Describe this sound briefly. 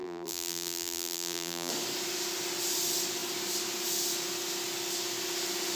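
Gravity-feed air spray gun hissing steadily as it sprays paint.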